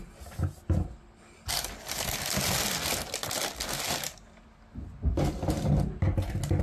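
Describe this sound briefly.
Tissue paper crinkling and rustling in two long spells as it is handled.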